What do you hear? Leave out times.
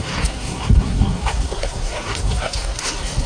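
Footsteps on a gravel-and-dirt path while walking with the dogs, with a low rumble on the handheld phone's microphone.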